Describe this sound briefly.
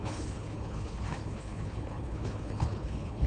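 DSNY rear-loader garbage truck's diesel engine running steadily, with sharp clanks and thuds as trash bags are thrown into the rear hopper.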